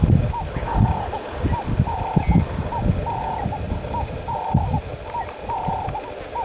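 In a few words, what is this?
dove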